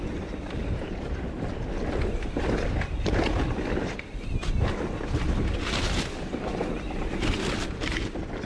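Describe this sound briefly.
Santa Cruz Megatower full-suspension mountain bike ridden down a dry, dusty dirt singletrack: tyres rolling and crunching over the trail.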